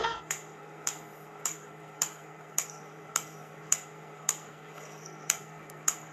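Wooden pyramid pendulum metronome ticking steadily, a little under two ticks a second, over a faint steady hum.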